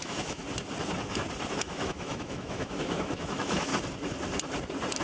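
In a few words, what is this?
steam whistle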